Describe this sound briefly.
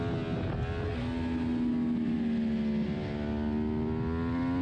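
Yamaha R1 inline-four sport-bike engine at racing speed, its pitch climbing hard under throttle and dropping on braking and downshifts several times, over a steady rush of wind noise.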